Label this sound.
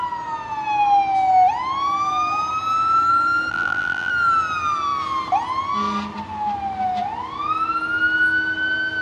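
siren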